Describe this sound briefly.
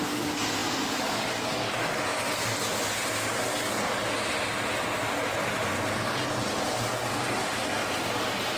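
Water tanker filling an underground tank: a steady rush of the tanker's pump running and water pouring through a hose into the tank.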